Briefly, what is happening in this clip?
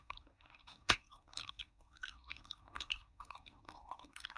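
Close-up crackling and rustling of hair being handled and pressed into place around a donut bun, a thick run of sharp little crackles throughout. A few longer rubbing sounds break in.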